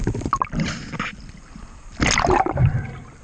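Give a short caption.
Water sloshing and splashing close to the microphone, with irregular louder splashes over a low churning rumble.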